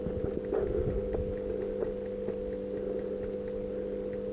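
A steady machine hum made of several even tones, with a few faint clicks.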